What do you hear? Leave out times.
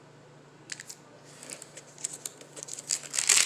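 Protective sheet crinkling as it is peeled off the LED board of a grow light, after a few small handling clicks.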